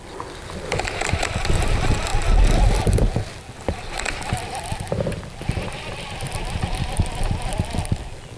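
Wind rumbling on the microphone, with a few sharp clicks and knocks from handling a baitcasting rod and reel in a kayak.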